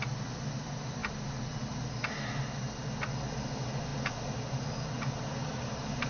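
A regular ticking, one short tick about every second, over a steady low hum.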